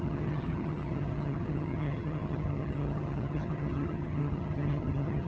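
Steady low hum with an even background noise, unchanging throughout.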